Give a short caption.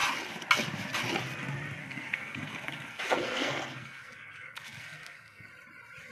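A steel trowel scraping and scooping wet concrete mix into a small pot, with repeated sharp scrapes and clinks against the pot.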